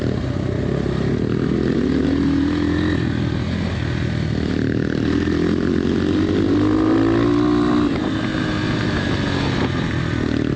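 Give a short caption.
GPX FSE 250E dirt bike engine running under load on a trail ride, its pitch rising and falling again and again as the throttle is opened and closed.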